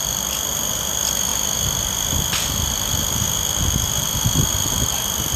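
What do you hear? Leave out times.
A steady, high-pitched drone of several pitches at once, typical of a chorus of insects such as cicadas, over a low rumble.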